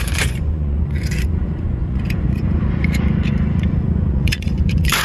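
Die-cast toy cars clattering and scraping against each other and a plastic basket as they are handled, in short bursts right at the start, about a second in and near the end, with a few light clicks between.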